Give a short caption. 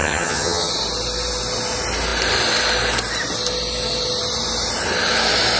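Upright bagless vacuum cleaner running steadily as its floor head is pushed over grass and bare dirt, its motor whine holding an even pitch.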